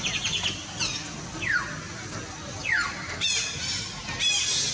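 Baby long-tailed macaque screaming in distress: a string of high-pitched cries, some sliding down in pitch, coming louder and closer together after about three seconds.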